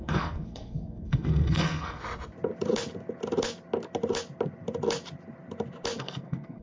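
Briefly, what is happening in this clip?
Kitchen knife cutting vegetables and lemon on a wood-fibre composite cutting board.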